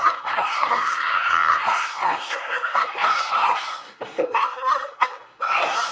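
Loud, high-pitched laughter, breaking off briefly a little after four seconds in and then starting again.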